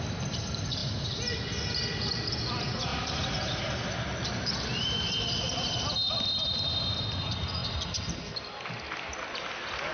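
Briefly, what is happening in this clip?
Live basketball in an indoor arena: a basketball bouncing on the hardwood court, and sneakers squeaking in short high chirps, over the steady murmur of voices in the hall.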